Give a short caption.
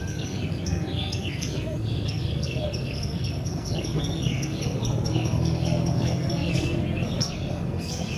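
Sooty-headed bulbuls (kutilang) chirping and twittering in a dense, continuous run of rapid high notes.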